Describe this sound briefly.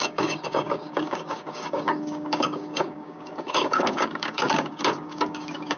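Irregular knocks, clicks and rattles of a radiator and fan shroud being fitted into an engine bay.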